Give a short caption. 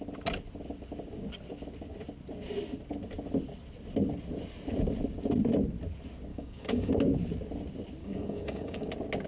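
Handling noise of an aircraft seat harness being fastened: irregular rustling of straps and clothing with scattered metallic clicks and knocks, a few of them sharper.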